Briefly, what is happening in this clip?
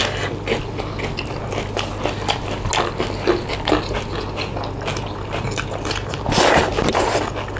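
Close-up eating sounds of two people: biting and chewing mouthfuls of mutton curry, rice and crisp lettuce leaves, with irregular wet mouth noises and small clicks. A low steady hum runs underneath.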